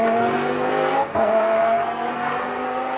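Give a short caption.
Audi R8 LMS Ultra GT3 race car's V10 accelerating hard on track, its exhaust note rising in pitch again and again through quick upshifts.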